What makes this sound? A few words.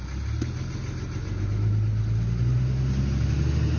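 truck engine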